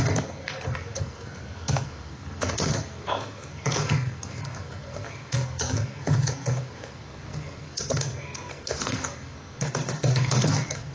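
Computer keyboard typing in short irregular runs of keystrokes with brief pauses between them.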